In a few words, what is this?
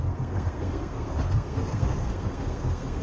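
jet ski engine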